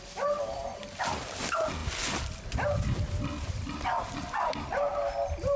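Beagle baying at a wild boar: a run of yelping bays, about one or two a second, some drawn out into short howls.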